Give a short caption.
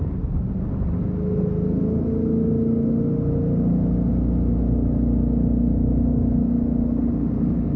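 420 hp jet boat engine running at speed.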